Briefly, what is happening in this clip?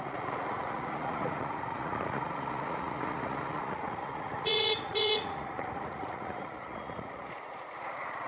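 Steady wind and engine noise of a motorbike ride along a street.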